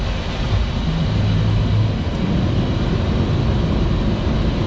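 Steady low rumble of cockpit noise on a Boeing 737 MAX flight deck in flight.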